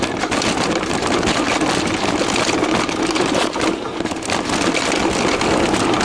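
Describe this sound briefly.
A downhill mountain bike rattling and clattering continuously as it runs down the trail, picked up by a camera mounted on its fork.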